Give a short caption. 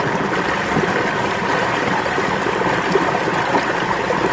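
Shallow rocky stream, water spilling over a small drop between boulders and running over stones, in a steady, even rush.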